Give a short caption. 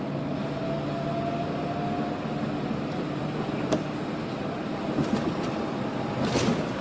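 Steady vehicle rumble and road hiss heard from inside a car in the rain, with two sharp taps.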